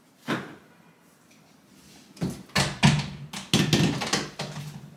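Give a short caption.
A tall kitchen cupboard door being handled as a tub is taken out.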